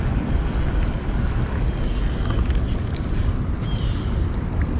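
Wind buffeting the microphone of a body-worn camera: a steady low rumble that rises and falls, with a few faint short high chirps.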